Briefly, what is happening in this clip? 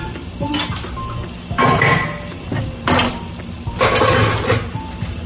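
Stainless steel bowls and utensils clattering as they are picked up and set down on a kitchen counter, about half a dozen sharp clinks and knocks.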